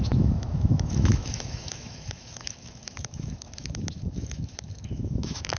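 Fishing reel being wound and the rod and phone handled while a small panfish is reeled in and lifted out of the water. The sound is irregular sharp clicks over low rumbling handling noise.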